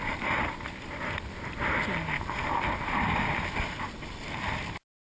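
Water sloshing and lapping against a small boat in uneven swells, with some wind on the microphone; the sound cuts off suddenly about five seconds in.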